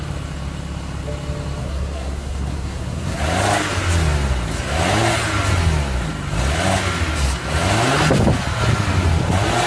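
BMW X1 sDrive28i's turbocharged 2.0-litre four-cylinder engine heard at its twin exhaust tips: idling steadily just after start-up, then revved in about five short throttle blips from about three and a half seconds in, the fourth the highest and loudest.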